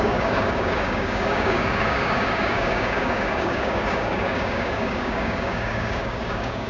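Freight train of covered steel-coil wagons rolling away along the track, a steady rumble of wheels on rail that slowly fades as the train leaves.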